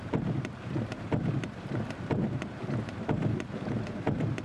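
Rain falling on a car's roof and windshield during a thunderstorm: a steady hiss with many sharp, irregular drop hits.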